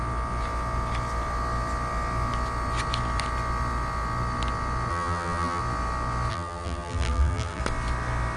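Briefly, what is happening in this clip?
Goodman 3-ton packaged heat pump running in defrost with a steady hum, its compressor the main sound, which the owner takes for a Copeland scroll.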